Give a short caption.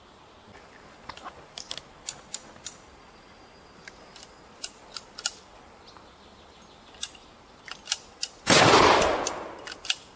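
Original .44 percussion revolver, most likely the Remington New Model Army, firing black-powder paper cartridges outdoors.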